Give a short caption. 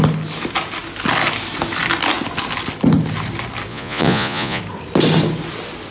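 Hands handling hard-shell zippered pencil cases: irregular clicks, taps and rustles of the moulded shells and their metal zip pulls.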